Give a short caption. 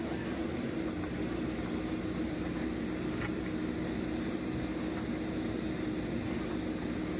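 JCB backhoe loader's diesel engine running steadily under load with a constant hum from the machine, as the backhoe arm digs and drags earth and stones.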